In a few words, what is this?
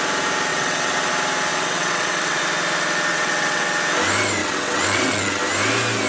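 diesel engine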